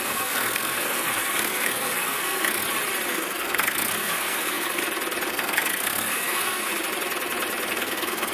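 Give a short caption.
Diesel engine of an IMR-Rakovica 65 tractor, running steadily at idle.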